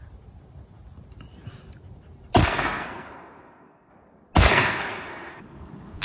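Three single rifle shots from a short AR-style semi-automatic gun, fired one at a time about two seconds apart, each followed by an echo that trails off for about a second. The first comes about two and a half seconds in.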